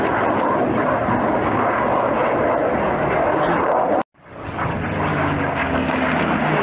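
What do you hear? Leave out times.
Fighter jet's engine noise.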